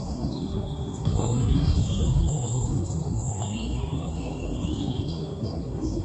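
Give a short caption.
Woodland birds singing and calling: a busy chorus of many short chirps and trills overlapping, over a low steady background rumble.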